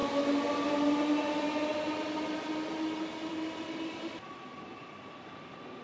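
Class 315 electric multiple unit pulling away, its traction motors giving a whine of several tones that rises steadily in pitch as it accelerates. About four seconds in, the sound drops abruptly to a quieter hum as the train draws off.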